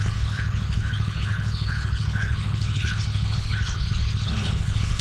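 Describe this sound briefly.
Outdoor morning ambience.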